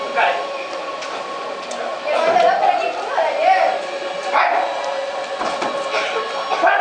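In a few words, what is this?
voice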